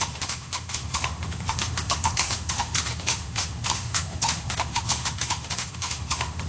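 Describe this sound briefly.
Horse hooves clip-clopping in a steady walking rhythm over a low steady hum.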